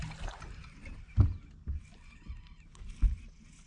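A small hooked bass splashing at the water's surface while the line is reeled in on a spinning reel. Two short dull thumps come about one and a half seconds in and again about three seconds in.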